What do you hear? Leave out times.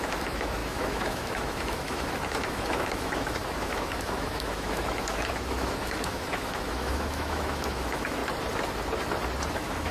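Steady rain falling: a soft even hiss with scattered ticks of single drops, over a low steady rumble.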